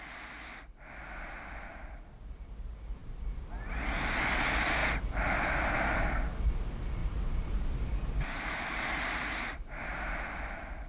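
Slow, deep human breathing: three long breaths about four seconds apart, each in two halves with a brief break between, over a low steady rumble.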